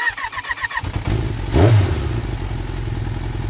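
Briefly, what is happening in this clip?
A motorcycle engine is started.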